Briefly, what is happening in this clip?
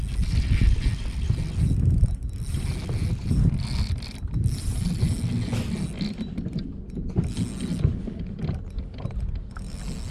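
Wind buffeting the microphone over open water.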